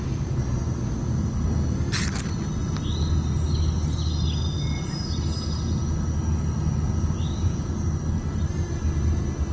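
Outdoor ambience: a few short bird chirps and a brief warbling phrase over a steady low rumble and a faint steady high tone, with a quick cluster of clicks about two seconds in.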